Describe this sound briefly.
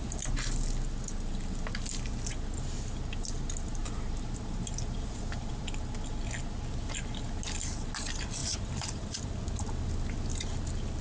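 Close-up chewing of a soft pita sandwich with hummus, with many small wet clicks and smacks of the mouth scattered throughout. A low steady hum runs underneath.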